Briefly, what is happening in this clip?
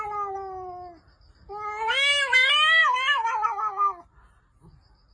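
A cat yowling in three long, drawn-out calls.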